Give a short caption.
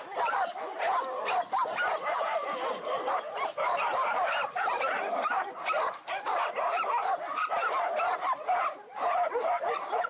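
Many dogs barking together: a dense, unbroken chorus of overlapping barks.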